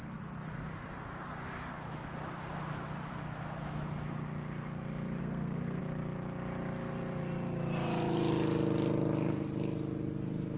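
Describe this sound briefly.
A vehicle passing by over a steady low drone.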